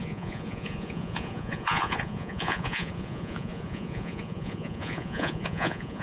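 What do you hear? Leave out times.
Hand tools working bolts out of an engine's oil pump: faint scattered clicks of a ratchet and Torx socket.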